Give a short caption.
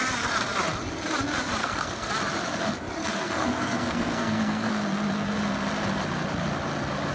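High-powered countertop blender switched on and running, blending a green lemonade, loud and steady.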